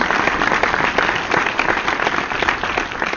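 Applause: many hands clapping in a dense, even patter that fades out near the end.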